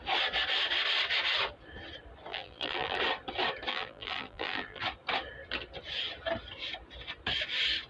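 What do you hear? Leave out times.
Hand sanding with a folded piece of sandpaper along the edges of a bent wooden frame, breaking its sharp edges.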